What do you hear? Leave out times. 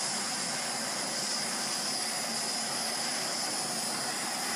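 Twin-tube LPG torch burning with a steady, loud hiss as it heats an aluminium air-conditioner pipe for low-temperature soldering.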